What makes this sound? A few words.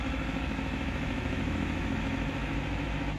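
tractor engine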